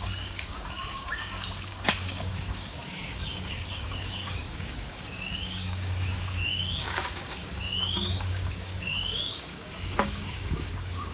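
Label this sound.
mortar scraping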